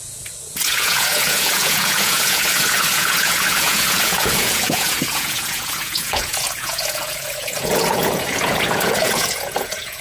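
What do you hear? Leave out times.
Water trickling and splashing, with scattered clicks and knocks.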